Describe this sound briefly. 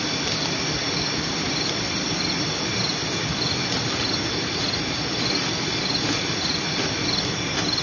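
Night chorus of crickets and other insects.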